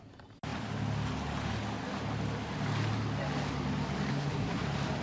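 Motorboat engine running steadily with water and wind noise, cutting in abruptly about half a second in.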